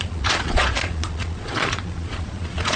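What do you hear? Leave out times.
A cat pawing at and nosing under loose sheets of a paper advertising flyer, the paper crinkling and rustling in quick, irregular bursts.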